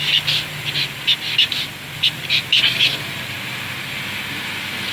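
Felt-tip marker squeaking on paper in a quick run of short strokes as small boxes are drawn, stopping about three seconds in.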